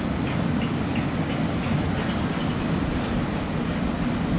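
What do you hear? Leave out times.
Steady rush and splash of water pouring off a log flume chute into its flooded pool.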